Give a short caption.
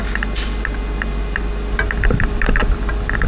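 A steady low hum.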